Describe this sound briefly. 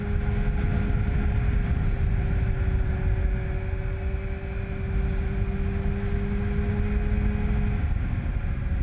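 2005 Yamaha FZ1's inline-four engine through a Dan Moto aftermarket exhaust, running under way.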